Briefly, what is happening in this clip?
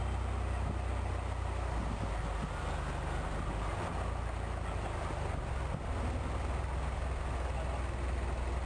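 Boat engine running steadily with a loud low hum.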